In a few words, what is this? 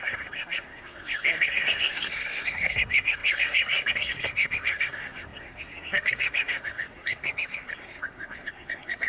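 goose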